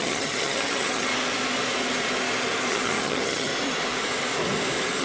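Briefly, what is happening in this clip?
Stamping press running a progressive deep-drawing die.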